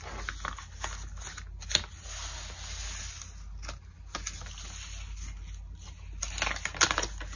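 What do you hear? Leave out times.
Glossy magazine pages being handled and turned by hand: crisp, irregular crinkling and crackling of the paper.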